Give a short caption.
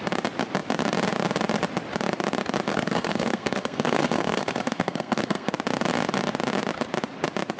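Aerial fireworks display: shells bursting in a dense, unbroken barrage of rapid overlapping pops and bangs.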